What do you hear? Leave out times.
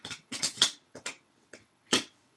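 Metal latches and clasps on a footlocker storage trunk being worked open: a few scattered taps and a brief rustle.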